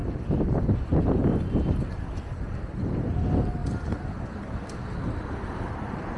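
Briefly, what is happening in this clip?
City street traffic at a road junction.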